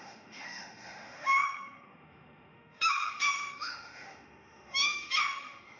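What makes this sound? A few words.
puppy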